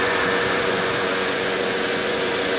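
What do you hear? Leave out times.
Road traffic passing by: two vehicles go past, each a rising and falling whoosh.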